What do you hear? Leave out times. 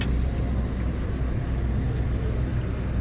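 Sportfishing boat's engine running steadily with a low drone, heard on the open deck with a wash of wind and water noise over it.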